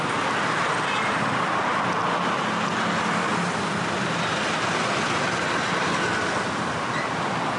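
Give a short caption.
Steady road traffic noise, a constant hum of passing vehicles with no single one standing out.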